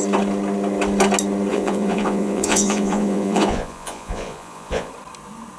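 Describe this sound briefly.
Hotpoint Aquarius WML540G washing machine mid-wash: the drum motor hums as the drum tumbles the wet load, with light clicks and sloshing.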